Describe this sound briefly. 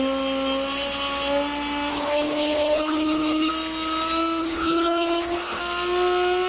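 1.5 kW water-cooled spindle motor on a Huanyang VFD, whining as it spins up toward 24,000 rpm.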